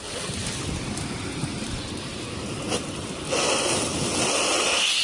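Water spraying and splattering, as from a hose, as a steady hiss that grows louder in two spells in the second half.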